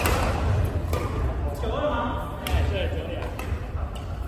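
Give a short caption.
Badminton rackets hitting a shuttlecock, sharp irregular clicks that echo in a large indoor hall, over a steady low hum and background voices from around the courts.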